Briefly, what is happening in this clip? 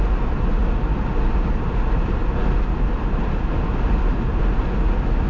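Steady road noise of a car cruising at freeway speed: tyre and wind noise with a deep low rumble, holding an even level throughout.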